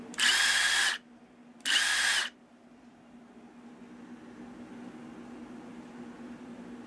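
Milwaukee 2857 1/4-inch hex impact driver spinning freely twice in quick succession, two short trigger pulls each under a second, with a steady high motor whine and no impacting. The tool is set in its One-Key app to a 3,600 RPM maximum speed.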